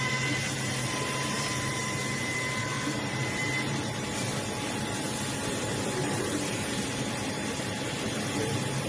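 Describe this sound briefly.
Multi-spindle CNC woodworking machine (drilling, milling and tenoning) running: a steady low mechanical hum with a thin high whine from the spindle motors.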